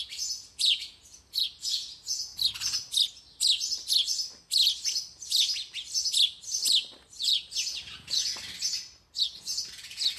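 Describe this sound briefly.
House sparrow nestlings close to fledging, chirping over and over from the nest.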